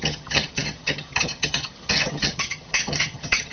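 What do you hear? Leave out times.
Small toy knight figures clicking and clattering against each other and the toy fort as they are knocked together, a dense run of light knocks with faint child voices.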